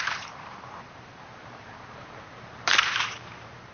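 Two handgun shots at a target, about three seconds apart: each a sharp crack that rings off for about half a second, over a faint low hum.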